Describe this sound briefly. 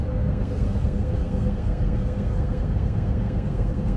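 Steady low rumble with a constant mid-pitched hum, unchanging throughout: background machinery hum of the room.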